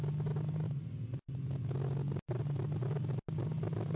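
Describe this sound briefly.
Nissan GT-R engine running at a steady low pitch while the car drives slowly, heard from inside the cabin.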